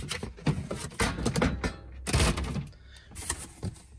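Clear plastic storage tote and cardboard boxes being handled and shifted on a shelf: a run of thumps, scrapes and rattles, loudest about two and a half seconds in.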